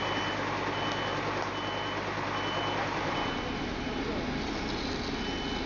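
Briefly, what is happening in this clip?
A heavy vehicle's reversing/warning beeper sounding in rapid, evenly spaced high beeps, over a heavy diesel engine running steadily.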